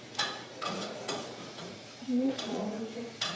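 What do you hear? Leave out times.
A utensil stirring caramel ingredients in a metal saucepan.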